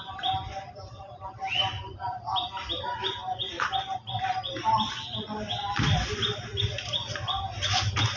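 A bird singing long runs of short, falling chirps, about three or four a second. A sharp thump about six seconds in is the loudest sound, and there is a second knock near the end.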